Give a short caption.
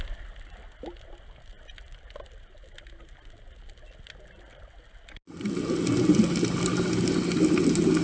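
Muffled underwater water noise just below the surface, with water sloshing and swirling around the camera and a few sharp clicks.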